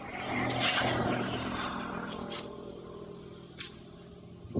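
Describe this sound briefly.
Green husk leaves being torn back from an ear of glutinous corn by hand: a series of crisp rips, about five or six, with rustling of the husk between them.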